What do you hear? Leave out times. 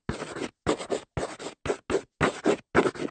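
Chalk scratching on a blackboard as letters are written.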